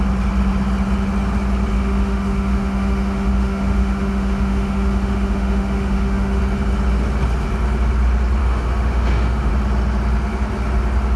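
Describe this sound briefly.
Combine harvester running, heard from inside its cab: a loud, steady engine and machinery hum.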